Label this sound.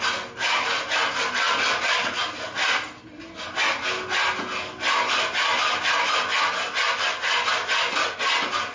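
hand saw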